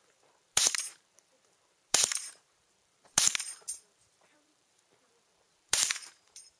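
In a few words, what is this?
rifle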